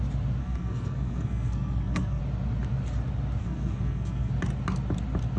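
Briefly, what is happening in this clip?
Clear slime being poked with a straw and folded and pressed by hand, giving many small clicks and pops as trapped air breaks, over a steady low hum.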